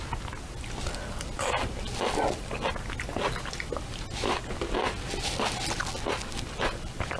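Close-miked crunching and chewing of crisp food: irregular crunches every half second or so, the sharpest about five seconds in.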